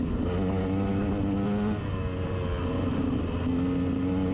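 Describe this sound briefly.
KTM off-road motorcycle engine running under changing throttle, its revs rising and falling again and again as it rides.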